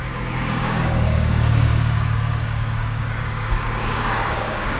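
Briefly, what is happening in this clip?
Vehicles driving past close by: a low engine hum and tyre noise swelling and fading.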